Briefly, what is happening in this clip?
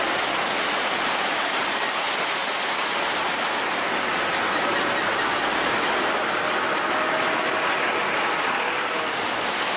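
Steady rush of sea surf washing over rocks, an even hiss that does not let up.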